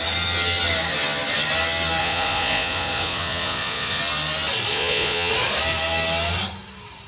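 Angle grinder with a cut-off disc cutting through the metal top of an ATM cabinet, a harsh grinding hiss over a motor whine that wavers in pitch as the disc bites. It cuts off suddenly near the end.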